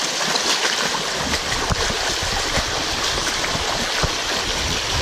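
Shallow stream rushing over rocks in a fast riffle, a steady watery hiss, joined from about one and a half seconds in by irregular low thumps.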